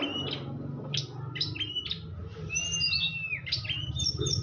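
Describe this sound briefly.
Caged songbirds, an SRDC flycatcher and a tledekan gunung, singing in a back-and-forth duel: quick varied chirps, trills and sliding whistles in rapid phrases with short pauses.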